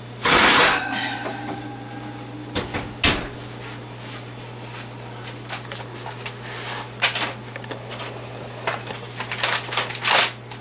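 Kitchen handling of a hot roasting pan and oven: a loud metal clank about half a second in that rings briefly, a sharp knock a couple of seconds later, then a run of small clicks and rustles, over a steady low hum.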